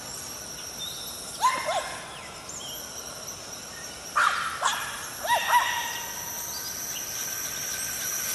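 Steady high-pitched whine of a radio-controlled monster truck's electric motor, growing louder near the end as the truck comes closer. Over it, Boston terriers give three short bursts of sharp yips and barks.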